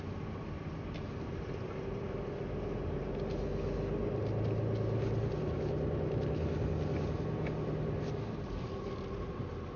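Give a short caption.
Inside a pickup truck's cab while it is driven slowly with a fifth-wheel camper in tow.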